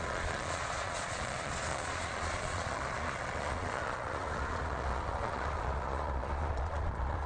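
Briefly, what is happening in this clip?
Boeing 757-200 twin jet engines at takeoff thrust as the airliner rolls down the runway past and away.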